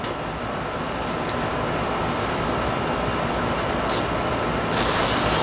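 Steady background hiss with a few faint clicks as thin steel suspension cable is handled and fed through a lighting-fixture gripper. Near the end comes a brief scraping rasp of the cable being drawn through the gripper.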